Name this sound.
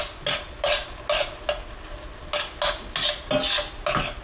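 spoon stirring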